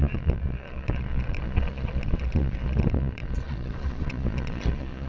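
Boat motor running at sea, a steady low rumble with wind buffeting the microphone in gusts and a few faint clicks.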